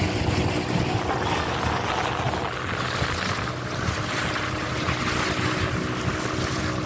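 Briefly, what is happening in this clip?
Motorboat engine running steadily under way, with water rushing and splashing along the hull.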